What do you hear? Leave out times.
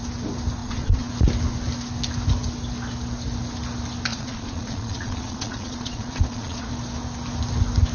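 A steady low hum under faint rumbling, with scattered sharp knocks and clicks.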